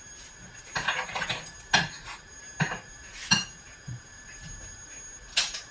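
A metal spoon clinking and scraping against a glass mixing bowl of pancake batter: a quick run of scrapes about half a second in, then single light clinks about once a second, and a sharper clink of a utensil near the end.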